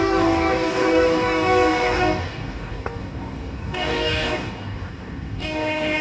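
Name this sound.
train horn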